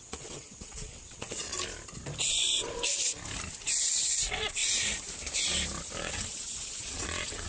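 Pigs squealing in about five loud, harsh bursts between about two and a half and six seconds in, with lower grunting and snuffling around them as they jostle at a feed trough.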